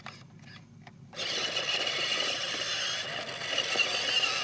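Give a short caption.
Electric motors and gearboxes of a radio-controlled construction model whining in stretches that start and stop sharply as they are switched on and off.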